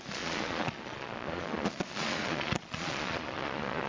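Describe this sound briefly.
Aerial fireworks display.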